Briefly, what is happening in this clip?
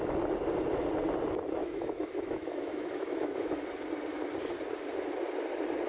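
Steady noise of a Bajaj Pulsar motorcycle being ridden along a road, with engine and rushing wind blended into one loud even sound.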